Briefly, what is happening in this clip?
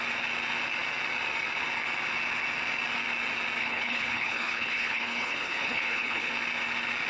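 Holmer Terra Variant 600 self-propelled slurry applicator heard from inside its cab: the engine and drivetrain running at a steady speed, an even drone with a constant low hum under it.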